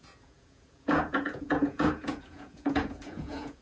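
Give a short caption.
Hand screwdriver turning out the screws of a metal landing-gear unit mounted in a balsa model-aircraft wing: runs of small clicks, ticks and light knocks, with two short silent breaks.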